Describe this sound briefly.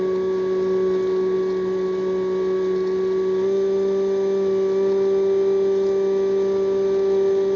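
Multiplex EasyStar's electric motor and propeller running at steady throttle in flight.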